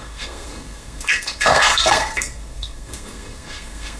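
A short rush of tap water lasting about a second, starting a little over a second in, as a disposable safety razor clogged with lather and hair is rinsed. Otherwise quiet.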